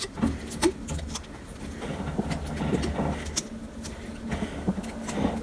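Hands working self-fusing silicone tape around a flexible spiral metal shower hose: scattered small clicks and rubbing of the ribbed metal coils and tape under the fingers.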